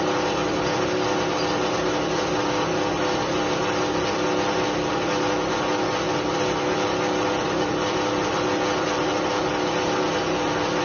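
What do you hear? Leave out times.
Scheppach DP19 Vario drill press running free at a constant speed: a steady motor-and-spindle hum with several held tones, unchanging throughout.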